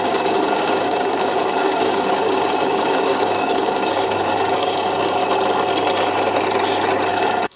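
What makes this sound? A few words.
drill press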